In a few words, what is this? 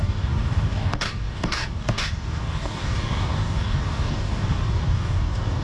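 traffic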